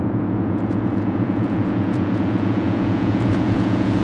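A loud, steady low rumbling drone with a fine rapid pulse. Its higher range slowly fills in as it goes.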